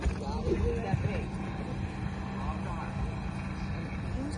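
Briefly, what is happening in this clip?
Wind rumbling and buffeting on a phone's microphone, with faint voices in the background.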